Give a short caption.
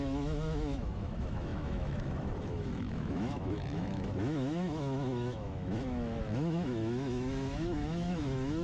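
Yamaha YZ250 two-stroke motocross bike engine being ridden, its pitch repeatedly rising and falling as the throttle is opened and closed.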